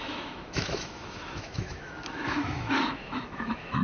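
A scooter rider hitting the ground with a couple of thumps, then hoarse groaning and gasping from the fallen rider, loudest about two and a half seconds in.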